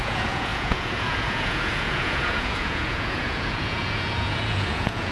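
Steady road-traffic and vehicle noise, with a low engine hum growing stronger about three and a half seconds in, and a light knock about half a second in and another near the end.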